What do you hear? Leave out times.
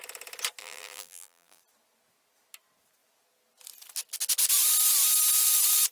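Electric drill spinning a wire brush inside the eye of a rusty hammer head to scour out the rust.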